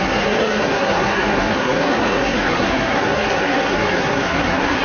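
Steady low hiss with a faint electrical hum, and two faint ticks in the second half.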